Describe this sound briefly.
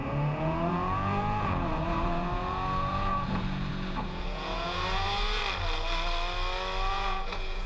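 Ferrari 488 GTB's twin-turbo V8 breathing through a Fi Exhaust valved catback with catless downpipes, accelerating hard through the gears. The pitch climbs and drops back at each of several upshifts.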